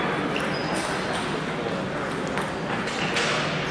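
Table tennis balls clicking off bats and tables, irregular sharp ticks from several tables at once, over a steady murmur of background voices.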